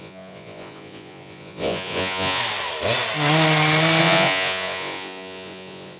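Chainsaw idling with a quiet ticking beat, then blipped twice about one and a half seconds in, held at full throttle at a steady high pitch for about a second, and let fall back, the engine note dropping as it fades out.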